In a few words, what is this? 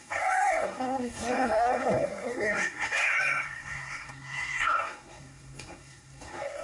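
vocal cries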